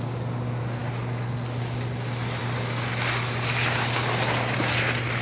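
A steady low hum under a rushing noise; the rushing swells louder about three seconds in and eases off again near the end.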